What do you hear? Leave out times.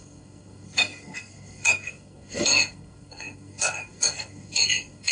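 Metal spoon clinking and scraping against a ceramic bowl while scooping couscous.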